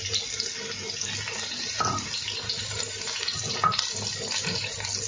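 Ground spice paste of shallot, garlic and turmeric sizzling in hot oil in a wok, with a steady hiss. A spatula stirs it, knocking on the wok about one and a half seconds in and again about three and a half seconds in.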